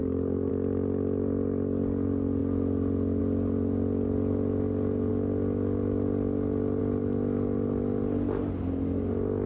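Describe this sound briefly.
Yamaha XMAX 250 scooter's single-cylinder engine with an aftermarket Smoke long silencer running steadily. Several times its pitch dips briefly and climbs back as the throttle is eased off and reopened.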